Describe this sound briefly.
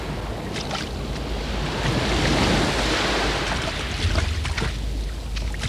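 Waves washing onto a sandy beach.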